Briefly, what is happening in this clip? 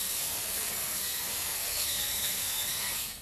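Small electric motor and gearing of a radio-controlled Scania 8x8 model truck running.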